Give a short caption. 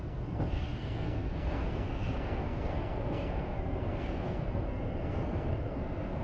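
Tokyo Metro Marunouchi Line subway train running through a tunnel, heard from inside the front car: a steady rumble of wheels on rail.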